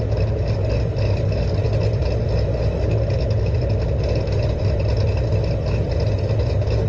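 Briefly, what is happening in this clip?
Cammed Chevrolet Camaro SS 6.2-litre V8 idling steadily through an MBRP exhaust, heard close to the tailpipes.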